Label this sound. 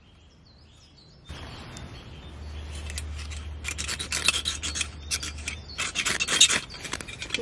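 ferro rod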